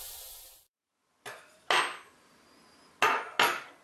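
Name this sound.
cutlery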